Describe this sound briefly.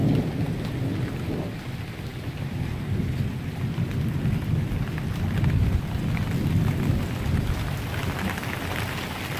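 Steady rain falling on pavement and lawns.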